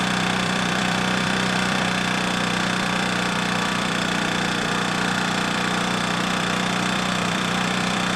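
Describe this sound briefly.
Generac iX2000 inverter generator running steadily at its high setting with no load.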